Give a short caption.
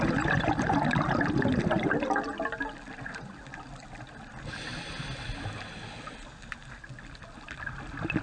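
Scuba diver breathing through a regulator underwater: a soft hiss on each inhale.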